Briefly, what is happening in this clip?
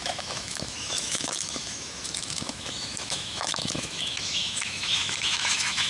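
Birds calling in the background, with scattered sharp knocks and crackles as glowing charcoal embers are raked by hand.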